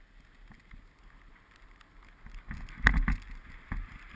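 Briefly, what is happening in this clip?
Snowboard sliding and carving down a snow slope: a rough scraping hiss from the board's base and edges on the snow, with scattered knocks and thumps as the board rides over bumps.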